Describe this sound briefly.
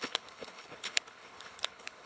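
Long campfire of burning wood crackling, with irregular sharp pops over a low steady hiss.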